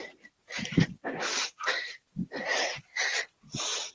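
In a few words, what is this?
breathing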